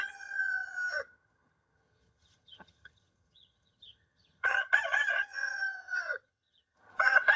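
Roosters crowing, three crows one after another: each is a few short broken notes followed by one long held note that drops at the end. A long pause comes after the first crow, and the third starts near the end.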